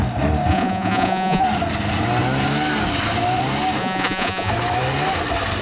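Polaris snowmobile engine running under throttle as it drives off, its pitch rising and falling with a steady wavering whine over it.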